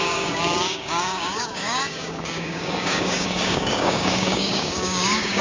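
Small two-stroke petrol engine of a 1/5-scale RC car buzzing and revving up and down in quick sweeps as the car is driven.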